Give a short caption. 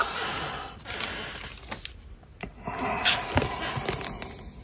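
Trading cards and their packaging being handled up close: soft rustling and crinkling.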